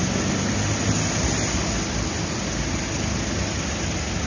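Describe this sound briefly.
Road traffic: small cars driving slowly around a roundabout one after another, their engines and tyres making a steady hum that swells as each car passes close.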